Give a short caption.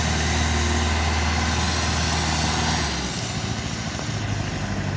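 Tractor engine running steadily while it pushes an ice-resurfacing unit across the rink.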